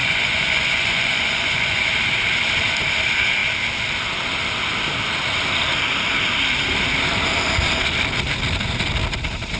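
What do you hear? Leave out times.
Jet boat running fast on a river: a steady engine and jet-drive drone mixed with rushing water.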